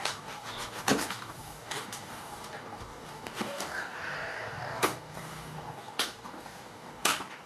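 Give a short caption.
Cardboard laptop box being handled and its top flap pried open: a series of sharp taps and knocks of fingers on cardboard.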